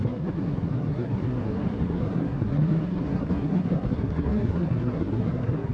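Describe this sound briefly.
Steady rush of wind over the microphone of a rider on a Honda CBR650R motorcycle at road speed, with the bike's running noise underneath and three brief gusts of buffeting.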